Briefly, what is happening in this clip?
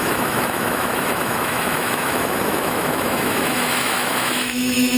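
TBS Discovery quadcopter's brushless motors and propellers, heard from the onboard camera.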